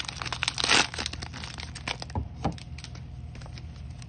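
Foil baseball card pack wrappers crinkling and being torn open by hand, with the loudest rip about a second in and quieter crackling of the wrapper after it.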